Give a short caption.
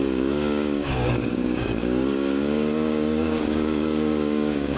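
Beta Xtrainer 300 two-stroke dirt bike engine running under load as it is ridden. Its pitch rises and falls again and again with the throttle.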